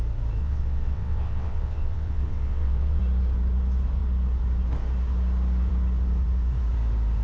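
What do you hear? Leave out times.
Steady low rumble of a vehicle driving along town streets, with road and wind noise on the microphone.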